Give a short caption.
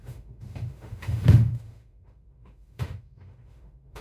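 Hard-shell suitcase being handled: knocks and thumps as it is tipped down and laid flat.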